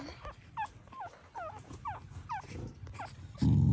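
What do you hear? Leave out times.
Newborn puppies squeaking and whimpering while they nurse, with many short, high, wavering cries.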